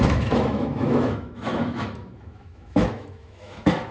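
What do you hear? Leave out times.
Sheet-metal blower assembly of a gas furnace being handled and set down.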